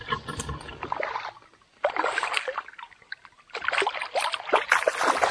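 Water splashing in two bursts as a hooked rainbow trout thrashes at the surface beside a canoe, the second burst longer and louder. Low thumps come first, over the opening two seconds.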